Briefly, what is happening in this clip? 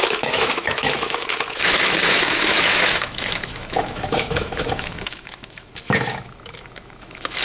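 Dried potpourri pieces and pinecones dropped and pushed into glass swing-top jars.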